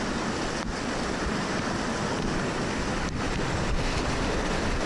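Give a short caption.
Flood-swollen river rapids rushing and churning around a whitewater kayak, a loud, steady roar of water heard from right in the boat.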